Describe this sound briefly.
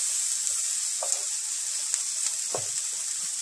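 Diced onions, garlic and ginger sizzling in butter on a flat griddle pan, with scattered taps and scrapes from a wooden spatula stirring them.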